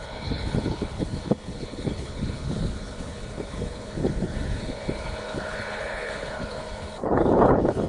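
Fisher FP404 light biplane's engine and propeller running steadily, with wind buffeting the phone's microphone. A loud rush of wind noise takes over near the end.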